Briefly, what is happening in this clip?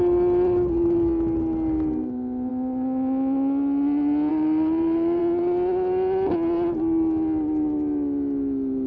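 2021 BMW S1000RR's inline-four engine through an Austin Racing GP1R full exhaust with inconel headers and titanium pipe.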